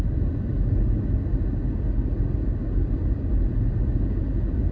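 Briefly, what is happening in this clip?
Steady low rumble of road and engine noise inside a vehicle driving on a wet, snow-covered highway.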